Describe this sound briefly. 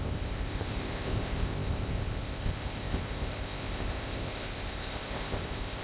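Multirotor drone's motors and propellers heard from its own onboard camera while it hovers: a steady hum with a thin high whine, over heavy low rumble from wind and prop wash on the microphone.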